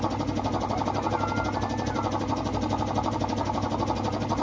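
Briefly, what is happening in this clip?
Air compressor running steadily, powering a gravity-feed spray gun whose hiss of air and paint carries on throughout as a steel cabinet is sprayed.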